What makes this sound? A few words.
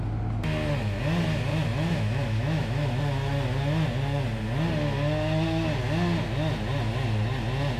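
chainsaw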